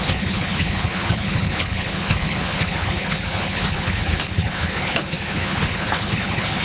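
Bandsaw mill's engine idling steadily with a low, fast chugging while the teak log sits on the carriage uncut, with a few short sharp knocks of the log being set and clamped.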